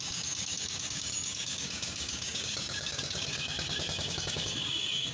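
A vehicle engine running with a rapid, even putter in street traffic, with a high whine above it.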